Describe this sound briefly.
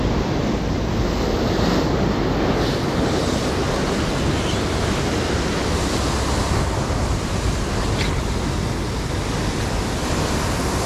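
Rough sea surf breaking and churning against a rocky cliff, with wind buffeting the microphone.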